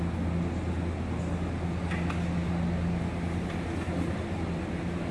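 Steady low mechanical hum, even throughout, with a few faint clicks about two seconds in.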